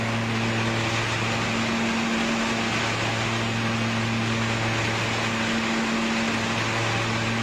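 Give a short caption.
Hazelnut husking machine (patoz) running steadily under its engine, a loud constant hum with the rush of the threshing drum.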